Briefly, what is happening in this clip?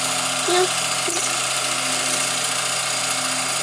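A steady mechanical hum.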